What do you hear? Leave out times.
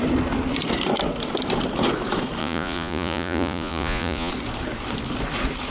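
Trek Slash mountain bike rolling fast down a dirt trail.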